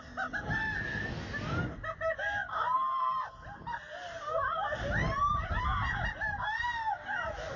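A young woman on a slingshot ride shrieking and laughing in a string of high, rising-and-falling cries, with wind buffeting the microphone.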